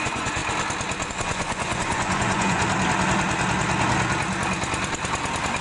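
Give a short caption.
Diesel engine of a concrete mixer running steadily with a fast, even beat.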